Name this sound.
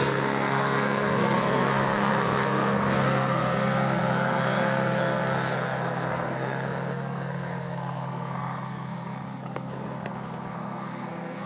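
ultralight aircraft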